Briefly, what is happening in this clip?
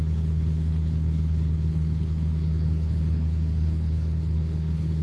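Light aircraft's engine droning steadily in level flight, heard inside the cabin as a deep, even hum.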